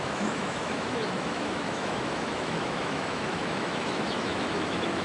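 Steady outdoor background noise in an open field, with a few faint bird chirps.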